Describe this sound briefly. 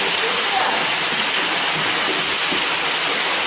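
Underground waterfall pouring down a cave shaft: a loud, steady rush of falling water.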